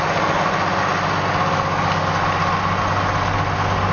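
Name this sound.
tractor engine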